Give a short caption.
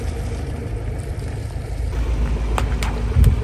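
A car's tyre rolling slowly over asphalt with its engine idling, crushing piles of water beads and other small filled objects with sharp cracks and pops.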